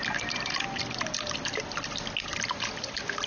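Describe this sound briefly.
Water from a small pond pump's outlet trickling and splashing into the pond: a steady patter of drips and trickles.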